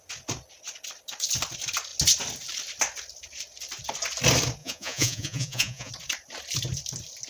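Hollow knocks and scrapes from a plastic dog house being handled and its roof lifted, with water from a jug splashing onto it and the concrete. The loudest knock is a little past halfway.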